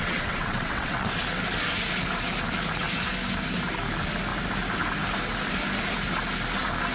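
Off-road 4x4's engine running steadily as it wades through a flooded river ford, with a loud steady rush of water splashing against the front of the vehicle.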